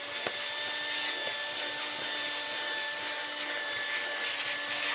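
Wet/dry shop vacuum running steadily, its hose nozzle drawing air along a boat deck: a constant rushing hiss with a steady motor whine.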